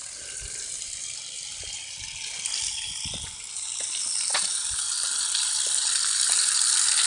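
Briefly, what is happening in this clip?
Water spurting up from the ground into a puddle, a steady gushing hiss.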